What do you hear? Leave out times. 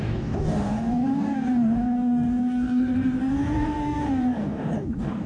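FPV quadcopter's brushless motors and propellers whining, heard from the onboard camera, the pitch following the throttle.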